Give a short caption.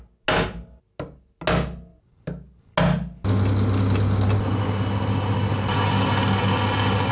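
Several workshop sounds in turn. First, steel plates are set down and clatter, with scattered knocks.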